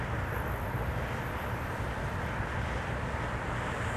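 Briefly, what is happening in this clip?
A car driving at a steady speed: constant road and tyre noise with a low engine hum, unchanging throughout.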